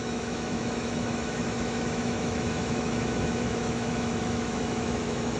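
Steady hum of a subway train standing at the platform, its ventilation and electrical equipment running: an even rushing noise with a low steady tone and its overtone.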